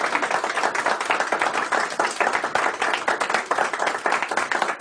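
Small audience applauding: dense, irregular hand claps.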